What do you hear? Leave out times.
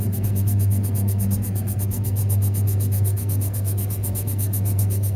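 Faber-Castell Polychromos coloured pencil scratching faintly over hot-press watercolour paper, laid in strokes with even pressure, with a steady low hum underneath.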